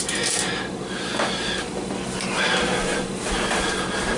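Chicken nuggets being set down on a foil-lined pan while a plastic container is handled: a few light taps and soft foil rustles, over a low steady hum.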